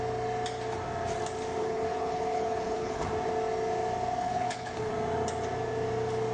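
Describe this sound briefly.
Elb Perfekt B9 horizontal surface grinder running under power: a steady machine hum made of several held tones, with scattered light clicks.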